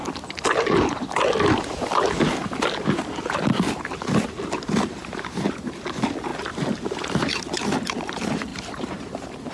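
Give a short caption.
An alpaca crunching and chewing raw carrots close to the microphone.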